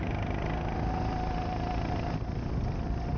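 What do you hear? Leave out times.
Kart engine running hard through a lap.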